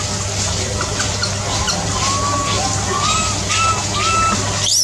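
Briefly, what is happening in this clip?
Baby long-tailed macaques crying with short, high-pitched squeals.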